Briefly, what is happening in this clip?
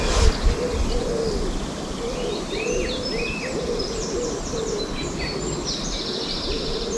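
A low hooting call repeating steadily, with small birds chirping and singing higher up.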